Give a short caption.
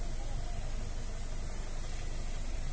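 Toyota Corolla Altis engine, converted to run on LPG with a sequential gas kit, idling steadily.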